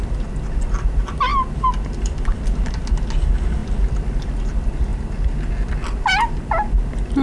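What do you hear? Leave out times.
Month-old calico kitten mewing.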